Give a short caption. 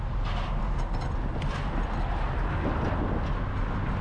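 Steady wind rumble on the microphone of a camera on a moving bicycle, mixed with street traffic noise and a few short sharp rattles.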